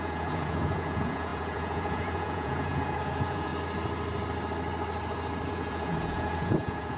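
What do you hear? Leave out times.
Kubota combine harvester running steadily, its engine rumbling under a fixed mechanical whine while the unloading auger empties rice grain into a truck.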